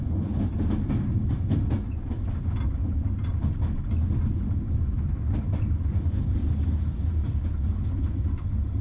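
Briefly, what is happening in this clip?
Passenger train carriage running at speed on the rails, heard from inside: a steady low rumble with scattered clicks from the wheels over rail joints.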